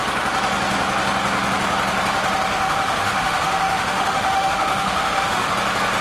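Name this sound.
motorcycle engine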